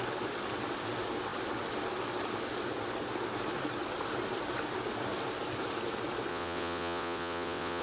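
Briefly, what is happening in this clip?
Heavy flow of water rushing steadily through a field drainage ditch and culvert opened up by beaver-dam removal.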